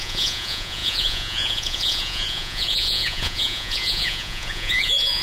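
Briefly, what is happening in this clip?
Eurasian coot chicks peeping: a near-continuous stream of short, thin, high-pitched calls, several chicks overlapping.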